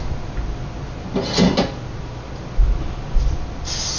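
Kitchen handling noises, a short clatter and a few low thumps, as a can of cooking spray is fetched; near the end, the steady hiss of the cooking spray starts as it is sprayed into a loaf pan.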